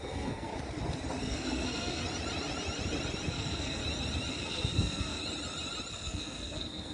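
Class 360 Siemens Desiro electric multiple unit pulling away, its traction inverters whining in a set of rising tones over a steady high whistle and the low rumble of the wheels on the rails. There are brief thumps near the start and again about four and a half seconds in.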